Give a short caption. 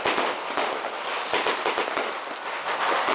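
Aerial fireworks going off overhead: a dense, irregular run of bangs and crackles, many shells bursting one after another with no pause.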